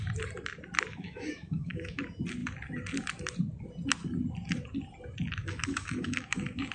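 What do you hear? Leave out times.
A cat crunching dry kibble: a quick, uneven run of crisp crunches with short pauses.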